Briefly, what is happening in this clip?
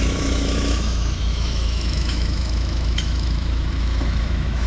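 Steady low rumble of a car driving slowly in city traffic, with the noise of the surrounding vehicles.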